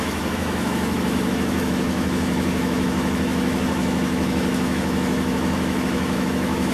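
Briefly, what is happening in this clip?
A steady low machine hum with a constant pitch, like a motor running, with no change throughout.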